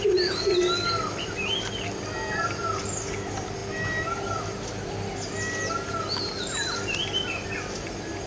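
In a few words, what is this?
coucal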